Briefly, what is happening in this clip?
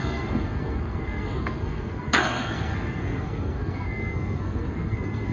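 Road traffic at an intersection: a steady low rumble of passing vehicles, broken by five short hissing sounds.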